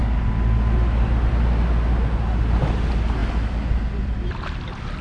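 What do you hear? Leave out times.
A vehicle engine idling with a steady low rumble against surf and wind.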